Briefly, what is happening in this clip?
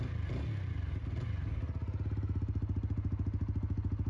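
TVS Apache RTR 160 4V's single-cylinder four-valve engine idling steadily, heard close to its new silencer. The note is even and a little loud.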